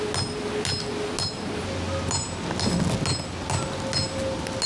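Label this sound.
hammer on anvil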